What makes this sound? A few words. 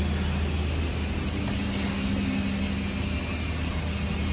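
machinery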